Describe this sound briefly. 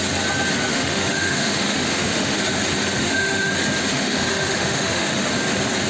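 A stone crusher plant and a Caterpillar excavator's diesel engine running together, a loud, steady mechanical din with no pauses.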